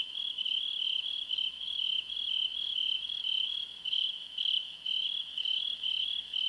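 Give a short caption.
Insects chirping.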